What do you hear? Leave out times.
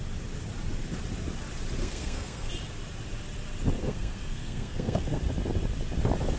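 A motorcycle riding along a town road: steady low engine and road rumble.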